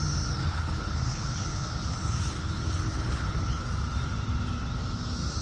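Cicada chorus: a steady, even drone with higher buzzing calls swelling and fading over it a few times.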